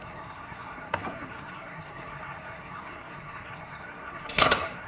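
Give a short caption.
Thick sauce bubbling in a frying pan around a whole chicken as it simmers and reduces.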